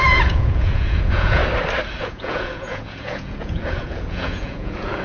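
Mountain bike rolling along a dirt singletrack: a steady low rumble of wind and tyre noise with scattered rattling clicks from the bike. A brief high squeal sounds right at the start.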